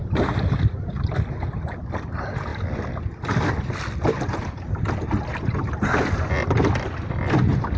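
Small wooden sailing dinghy under way in a breeze: wind buffeting the microphone, with water splashing irregularly against the hull.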